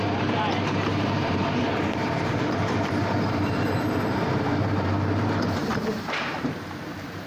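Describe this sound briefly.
Automatic soap-bar wrapping and packing machine running, a steady mechanical hum with a strong low drone.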